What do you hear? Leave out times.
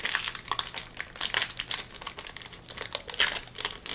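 Foil trading-card pack wrappers crinkling and tearing open by hand, with cards slid out and handled. Irregular crackles throughout, with a few sharper taps.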